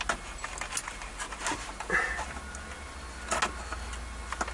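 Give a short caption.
Scattered clicks, taps and light rattles of plastic dashboard trim and its wiring being handled.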